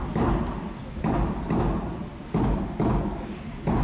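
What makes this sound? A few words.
drum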